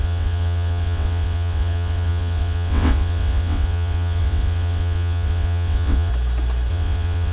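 Steady low electrical hum in the recording, with one sharp click about two and a half seconds in and a fainter click about five and a half seconds in.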